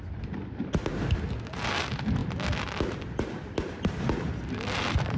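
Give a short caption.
Fireworks display: about a dozen sharp bangs of aerial shells bursting at irregular intervals, with spells of crackling from glitter (crackling) stars after several of the bursts.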